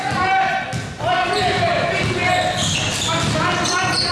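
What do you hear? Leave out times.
A basketball being dribbled on a hardwood gym floor while players and spectators talk and call out, all echoing in a large gymnasium.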